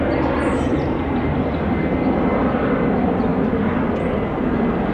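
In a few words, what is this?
rumble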